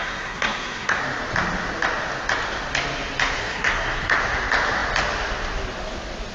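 A tennis ball bounced repeatedly, about twelve sharp strikes at a steady two or so a second, stopping about five seconds in.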